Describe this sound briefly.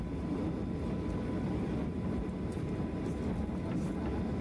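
Cabin noise of a Boeing 737-800 taxiing, heard from a window seat by the wing: a steady drone from the CFM56-7B engines near idle thrust, with a few held humming and whining tones.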